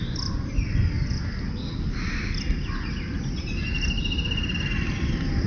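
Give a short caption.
Birds calling outdoors.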